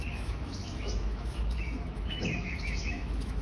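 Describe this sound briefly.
Small birds chirping and twittering in the background.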